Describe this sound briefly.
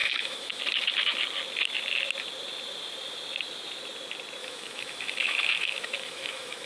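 Underwater sound picked up by a GoPro in its waterproof housing.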